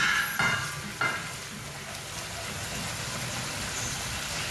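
Tomato gravy sizzling and bubbling in a nonstick pan over a gas flame. A loud sizzle fades over the first half-second as the lid comes off, followed by two light clicks and then a soft, steady sizzle.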